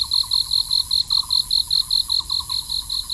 Xizhi District, New Taipei City - Natural environmental sounds
Birds, Insects, The frogs, Binaural recordings